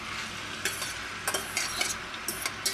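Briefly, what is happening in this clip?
Marinated strips of gyros meat sizzling in hot oil in a frying pan.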